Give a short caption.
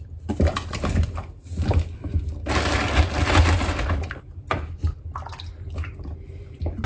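Liquid and chunks of vegetable splashing into a pot of stew, with a wooden spoon stirring and scraping in the Instant Pot's steel inner pot. Later come sharp knocks and clicks of the pot and its lid being handled and put back on.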